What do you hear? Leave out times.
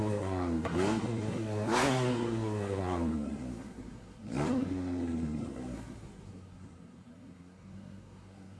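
Straight-piped Acura Integra with a B20 four-cylinder swap being revved with quick throttle blips.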